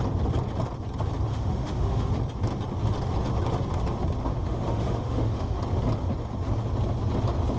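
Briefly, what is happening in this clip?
Footplate noise of a narrow-gauge steam locomotive on the move: a steady, loud rumble and rattle from the engine and its wheels on the track.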